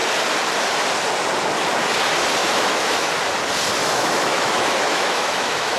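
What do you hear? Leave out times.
Choppy, wind-driven waves breaking and washing onto a pebble shore as a loud, steady rush, with wind buffeting the microphone.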